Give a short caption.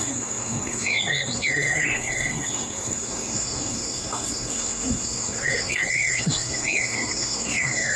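Steady high-pitched drone of insects, with birds chirping in short scattered bursts.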